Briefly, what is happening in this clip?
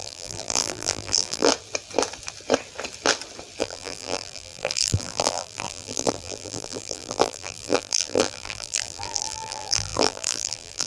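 A person chewing and biting food close to the microphone, with many sharp, irregular crunchy clicks of eating by mouth.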